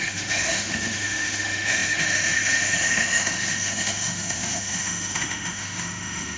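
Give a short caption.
InSinkErator Evolution 200 food waste disposer running with a steady hum, grinding food scraps pushed into the drain while tap water pours into the sink.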